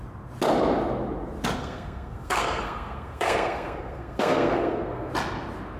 Hand clapping in the tunnel, Nádraží Braník, Praha-Praha, Czechia - Hand clapping in the tunnel
Here there is a long concrete tunnel under the road and tram tracks. There are some nice echoes and clapping your hands while walking though is a way to hear them. Trams sound through the tunnel structure as they pass overhead.